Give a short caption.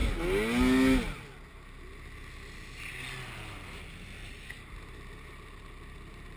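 Snowmobile engines revving.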